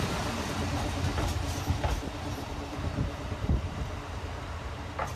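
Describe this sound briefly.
JR Hokkaido KiHa 54 diesel railcar's engine running with a steady drone.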